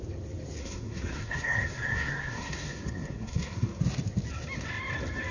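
A rooster crowing twice, each crow a drawn-out call of a second or more. Low thumps and rustling in the grass run beneath, loudest in the middle.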